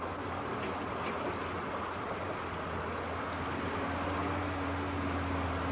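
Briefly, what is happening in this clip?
Water rushing steadily through a breach cut in an earth dam, over the steady hum of a tracked excavator's diesel engine.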